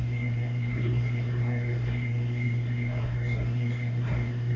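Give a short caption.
Steady low electrical hum with a thin, faint high whine above it.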